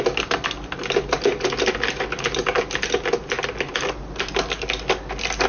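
Fast typing on a James Donkey 619 mechanical keyboard with clicky Gateron Blue switches: a quick, uneven run of sharp key clicks, with a brief pause a little after four seconds in.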